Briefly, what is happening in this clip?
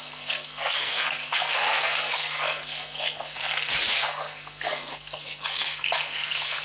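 African elephants wading and splashing in a shallow waterhole: bursts of splashing and sloshing water that swell and fade, with a few sharp slaps. A steady low hum runs underneath.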